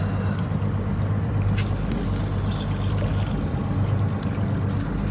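Boat's outboard motor idling, a steady low hum, with a few faint clicks over it.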